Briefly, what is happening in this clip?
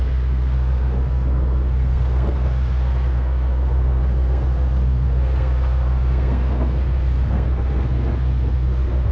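Steady low drone of a boat's engine under way, with wind on the microphone and the wash of water.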